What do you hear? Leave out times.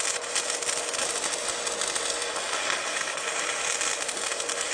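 Welding machine pushing a heavy overload current, about 170 amps, through a wire connection; it runs with a steady raspy buzz and a constant whine.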